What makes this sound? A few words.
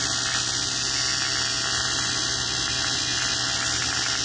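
TIG welder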